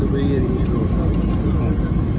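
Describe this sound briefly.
Steady jet airliner cabin noise on approach: a constant low rumble of the engines and airflow, heard inside the cabin.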